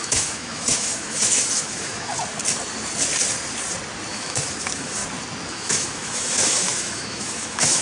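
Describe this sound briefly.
Machete chopping through ferns and undergrowth at ground level.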